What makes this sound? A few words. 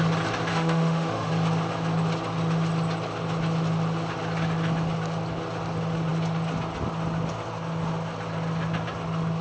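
grape harvester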